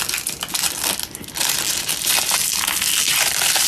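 Small plastic wrapper from an L.O.L. Surprise toy crinkling and tearing as it is pulled open by hand, a quick run of crackles that thickens from about halfway through.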